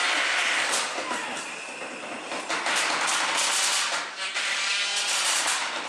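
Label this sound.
crowd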